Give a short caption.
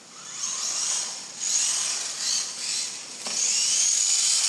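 Electric RC truck motor (1/16 Traxxas Slash VXL, brushless) whining in waves that rise and fall in pitch with the throttle as the truck drives on a wet street.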